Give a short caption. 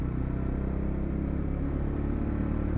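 Bajaj Dominar 400 BS6's single-cylinder engine running under way, heard from the rider's seat. Its note holds steady and eases slightly.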